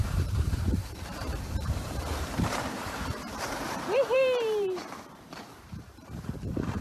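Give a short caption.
Skis scraping and hissing over packed snow, with wind buffeting the microphone, during a downhill ski run.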